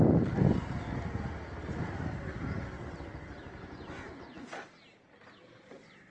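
Motorbike riding up and slowing to a stop, its low rumble and wind noise fading until the engine cuts out sharply a little past halfway. Faint falling bird chirps follow.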